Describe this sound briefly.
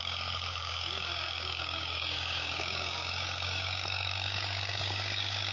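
Massey Ferguson tractor's diesel engine running steadily with a low, even note as it pulls a heavily loaded trolley, the engine working under load.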